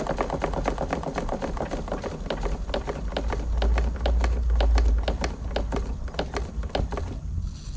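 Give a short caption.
Small two-cylinder model steam engine of a Krick RC steam launch running down with its burner off: a rapid, even chuffing that gets slower and slower as boiler pressure falls.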